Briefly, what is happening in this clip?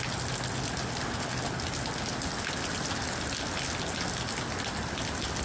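Moderate rain falling steadily, with many individual drops ticking on nearby surfaces.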